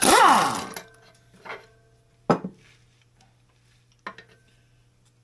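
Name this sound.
power tool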